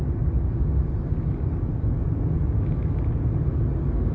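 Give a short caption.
Steady engine and road rumble inside a moving car's cabin.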